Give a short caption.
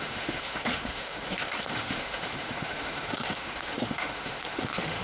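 Irregular footsteps and sharp taps on wet ground, over a faint patter of light rain.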